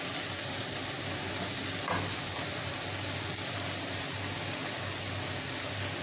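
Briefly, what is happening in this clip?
Instant noodles and carrots sizzling in a frying pan while being stirred and tossed with a plastic spatula, a steady frying hiss.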